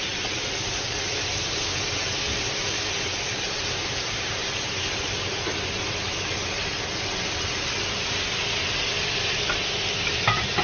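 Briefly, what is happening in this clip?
Shrimp sizzling on a hot ridged grill pan.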